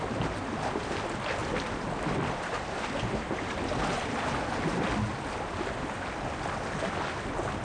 Summer in Kimolos at a very famous beach with rocks. The recording is the stereo version of a DMS recording.